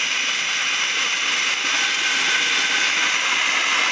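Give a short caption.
Electric food processor shredding carrots: a faint steady hum.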